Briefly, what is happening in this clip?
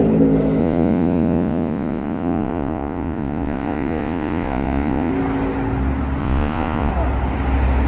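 Road traffic running steadily on the road beside the lot.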